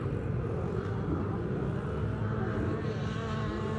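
Small children's motocross bikes running on a dirt track, several engines revving with pitches rising and falling over one another.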